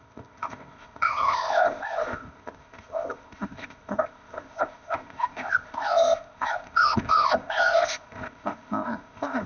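Labrador retriever puppies whining: several high, drawn-out whines that fall in pitch, one about a second in and a quick run of them in the second half.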